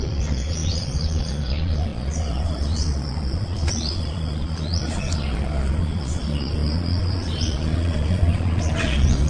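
Birds chirping outdoors: short, high calls repeating every half second or so, over a steady low rumble.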